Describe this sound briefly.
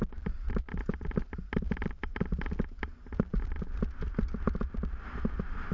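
Mountain bike rattling and clattering over a rough, rutted dirt descent, with many sharp knocks from the bumps, under steady wind buffeting on the camera microphone.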